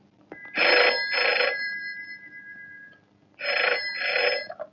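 Desk telephone's bell ringing in the double-ring pattern: two quick rings with a fading tail, a pause, then two more about three seconds in.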